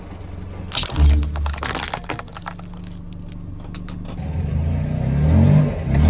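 A car tyre rolling over and crushing brittle objects: a quick run of sharp snapping and cracking crunches about a half to two and a half seconds in, over the low rumble of the car, which grows louder in pulses near the end.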